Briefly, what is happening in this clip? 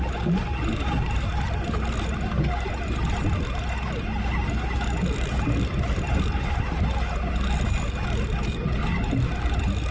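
Sportfishing boat's engine running with a steady low drone and a faint high whine, over a general haze of wind and water noise, with a few light knocks scattered through.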